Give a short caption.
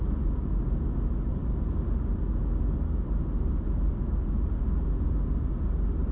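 Steady road noise and engine drone inside a moving car's cabin: a deep, even rumble with tyre noise, unchanging throughout.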